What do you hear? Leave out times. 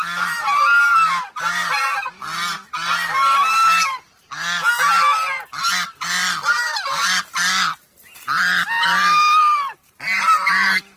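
Several domestic geese honking over and over in quick runs of short calls, with a couple of brief pauses.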